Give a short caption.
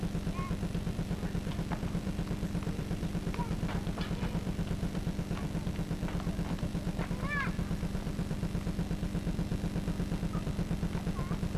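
A loud, steady low buzz with a fine rapid pulse.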